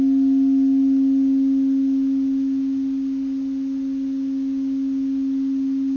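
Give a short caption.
Singing bowl ringing on after being struck: one low tone that slowly fades away with a gentle wavering pulse.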